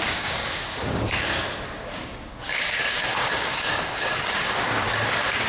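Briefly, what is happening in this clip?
Scattered thuds and taps over a steady rushing noise, with the camera and gear knocking about as its wearer moves during an airsoft game.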